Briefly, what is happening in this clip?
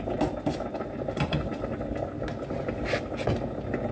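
Steel pot of Malabar spinach soup boiling, a steady bubbling hiss and hum, with a few light knocks and clicks of a knife against a plastic cutting board.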